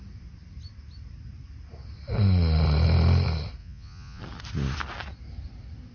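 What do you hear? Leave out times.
A man snoring in his sleep.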